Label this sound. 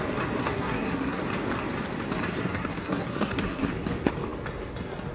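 applause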